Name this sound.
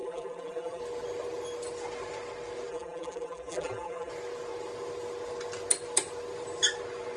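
machine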